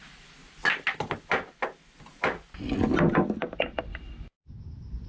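Handmade clay billiard balls knocking sharply against one another and the wooden cue, a quick run of clacks. This is followed by a fuller, rattling cluster of knocks as a ball rolls along the mud table into a pocket hole. The sound cuts off suddenly about four seconds in.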